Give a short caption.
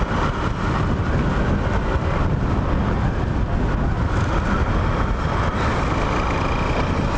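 Motorcycle engine running steadily while riding, mixed with heavy wind rush on the microphone.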